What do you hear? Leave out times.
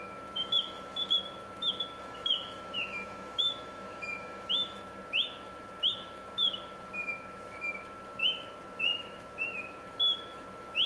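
Singing bird box automaton whistling its mechanical birdsong: a clockwork-driven bellows and sliding piston whistle give a run of short chirps and quick rising and falling notes in phrases.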